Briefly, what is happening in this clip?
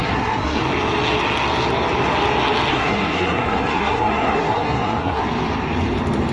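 A field of oval-track race cars running laps at racing speed, their engines making a loud, steady sound.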